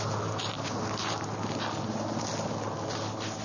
20220215.walking.under.01
Noise of footsteps along a dirt road, with helicopter overheading. Matched Stereo Pair (Clippy XLR, by FEL Communications Ltd) into Sound Devices Mixpre-3
aircraft, army, engine, field-recording, footsteps, gravel, helicopter, military, walking, war